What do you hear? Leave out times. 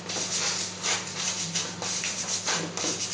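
A hand rubbing briskly over the skin of a leg during a waxing treatment: a quick, irregular series of short brushing strokes.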